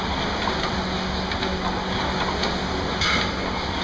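Air-resistance rowing machine's fan flywheel whirring steadily under continuous rowing strokes, with a short hiss about three seconds in.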